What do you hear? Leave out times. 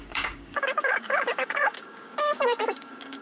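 Small hand tools working screws out of a Wahoo Kickr v2 trainer's plastic cover: a few light clicks of a precision screwdriver and Allen key against the screws and casing, with short squeaks and scrapes as the screws turn.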